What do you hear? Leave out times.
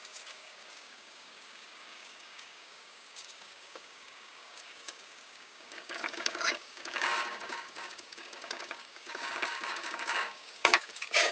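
Molding sand being scooped and dropped into a wooden casting flask over a pattern.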